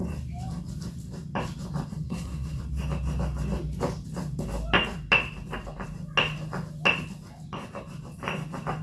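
Hands mixing food with ground chili and turmeric in a bowl: irregular rubbing and scraping with several short clinks against the bowl, over a steady low hum.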